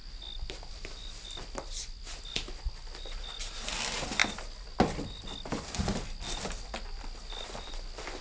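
Someone rummaging through cardboard boxes and handling shoes and clothes: scattered rustling, scrapes and soft knocks, busiest in the middle. A faint short high chirp recurs every second or so underneath.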